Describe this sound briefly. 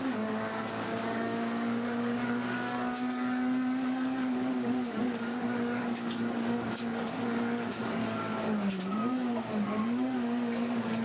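Honda Civic Type R's four-cylinder engine heard from inside the cabin during a hillclimb run.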